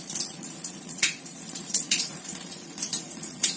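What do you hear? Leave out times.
Rinse water pushed by CO2 pressure out through a Cornelius keg's stainless tap fitting, splashing in a thin stream onto a tiled floor, with frequent irregular spits and crackles. This is the pre-rinse flushing the keg's dip tube and line.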